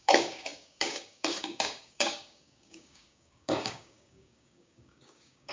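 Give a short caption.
Kitchen utensils being handled: a plastic measuring jug and a metal spoon knocking and clattering against the table and a plastic bowl.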